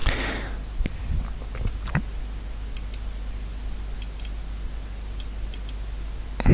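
A handful of faint computer mouse clicks, spaced out, over a low steady hum.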